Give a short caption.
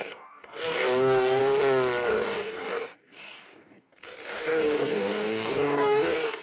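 African elephant calling.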